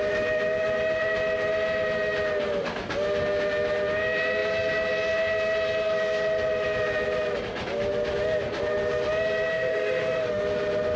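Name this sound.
train whistle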